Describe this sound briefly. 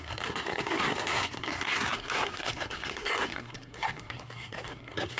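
Latex modelling balloons (260Q) rubbing and crinkling against each other and the fingers as hands twist and tie them.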